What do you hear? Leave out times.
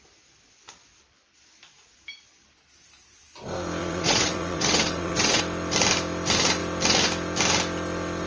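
Pneumatic impact wrench working the top nut of a front coilover absorber.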